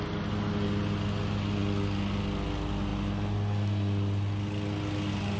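Small engine of a commercial stand-on lawn machine running steadily under load, its pitch holding almost constant.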